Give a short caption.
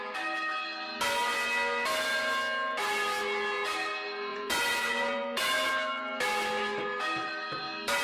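A set of church bells swung by hand on ropes, ringing up close in the belfry.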